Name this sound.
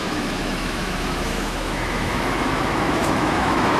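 traffic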